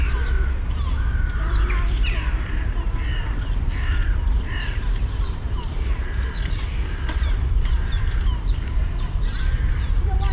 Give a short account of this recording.
tallinn, oismae, housing area, ambience, birds, approaching thunderstorm